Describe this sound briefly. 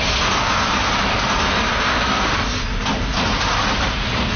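Train passing close by on the rails.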